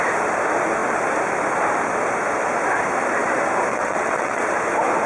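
Fast-flowing floodwater of a swollen river swirling past a pier: a steady wash of moving water.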